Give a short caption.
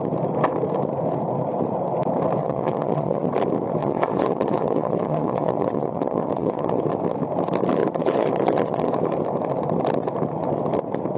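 Wind rushing over a bike-mounted action camera on a road bike ridden fast, a steady rush with scattered faint ticks from the road surface.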